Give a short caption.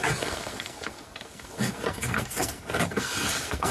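Scattered clicks and scrapes of a person moving through a narrow ice cave.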